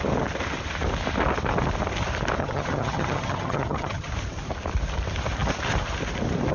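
Wind buffeting the microphone of a phone carried by a skier moving downhill, over the hiss and scrape of skis on groomed snow.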